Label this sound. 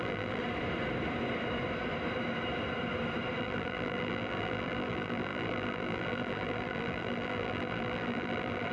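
freight train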